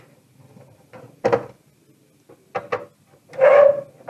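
A few separate knocks and short scrapes of hands and a small tool working on the LED backlight strips in the plastic back housing of a Polytron PLD 24D123 LED TV. The longest and loudest scrape comes a little before the end.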